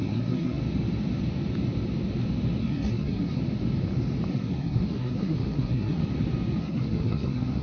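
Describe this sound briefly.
Airliner cabin noise during the descent to landing: a steady low roar of the jet engines and rushing airflow, with a faint steady whine above it.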